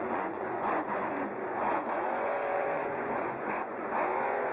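Monster truck engines revving hard, the pitch rising and falling several times.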